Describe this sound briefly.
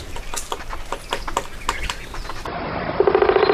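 A series of different woodpecker recordings with abrupt changes between them.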